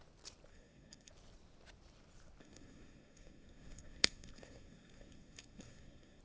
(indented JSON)
{
  "title": "Near Portesham, Dorset, UK - Squelchy Twigs",
  "date": "2013-10-05 13:00:00",
  "description": "SDRLP funded by Heritage Lottery Fund",
  "latitude": "50.67",
  "longitude": "-2.58",
  "altitude": "105",
  "timezone": "Europe/London"
}